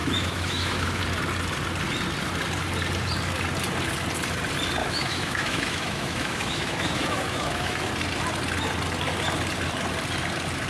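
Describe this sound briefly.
Steady wash of running water in a polar bear's pool enclosure.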